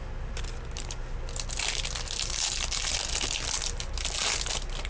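Foil wrapper of a baseball card pack being torn open and crinkled by hand, a run of sharp rustling crackles that starts about one and a half seconds in and peaks twice.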